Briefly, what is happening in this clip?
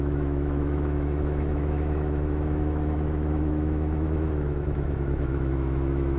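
Benelli 600GT's 600 cc inline-four engine running as the bike cruises, heard from the rider's seat.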